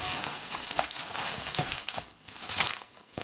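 Plastic bubble wrap crinkling and rustling as a boxed CD album is pulled out of it, with a louder rustle about two and a half seconds in before it dies down.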